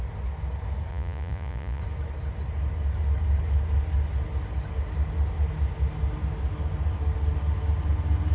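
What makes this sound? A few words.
locomotive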